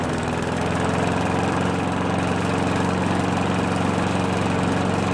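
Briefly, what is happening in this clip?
Weed Eater push mower's small single-cylinder engine being pull-started.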